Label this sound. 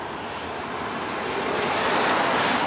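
road traffic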